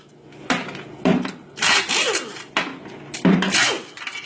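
Hand ratchet with a 13 mm socket working the oil-pan bolts of a 4L60E automatic transmission: about five short ratcheting bursts, one every half to three-quarters of a second.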